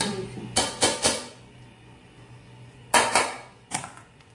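Stainless steel strainer knocking against a steel pot, seven sharp metallic clanks with brief ringing: four in the first second and a half, then three more about three seconds in.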